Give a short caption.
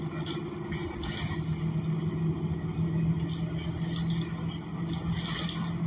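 Cummins Westport ISL G natural-gas engine of a New Flyer XN40 city bus running at a steady drone while the bus is under way, heard from inside the rear of the cabin. Brief rattles and clatters from the bus interior come and go over it.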